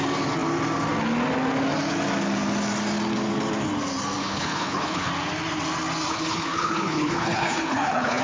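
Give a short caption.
Turbocharged Honda Civic drift car's engine revving hard, its pitch climbing and dropping again and again, with tyres squealing and skidding as it drifts.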